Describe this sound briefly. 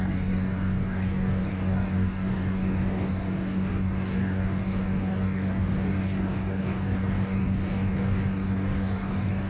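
Mitsubishi Galant VR-4's turbocharged four-cylinder engine running hard at high road speed, heard from inside the cabin as a loud, steady drone over road noise.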